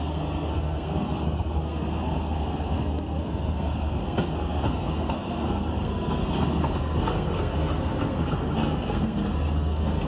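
Diesel locomotives pulling a train past at close range: a steady low engine drone over the rumble of the train. A brief sharp high screech comes near the end.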